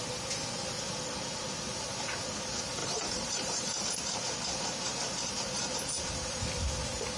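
A few sharp metal clicks and taps, mostly in the middle of the stretch, as steel angle-iron pieces are positioned and clamped with locking pliers before welding. They sit over a steady background hiss with a faint hum.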